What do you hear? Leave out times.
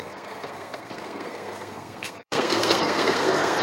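Train running.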